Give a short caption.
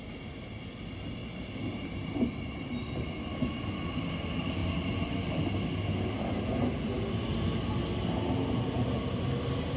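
Class 345 electric multiple unit pulling away and passing close by.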